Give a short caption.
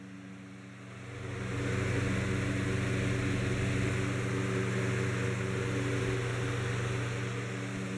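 Lasko box fan running with a steady motor hum and air rush.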